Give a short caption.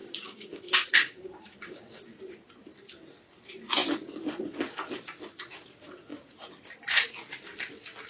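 Crisp, hollow fried panipuri shells being cracked open and crunched and chewed.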